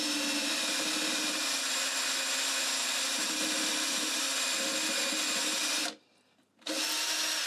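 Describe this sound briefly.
Cordless drill drilling into the cast-iron lathe bed.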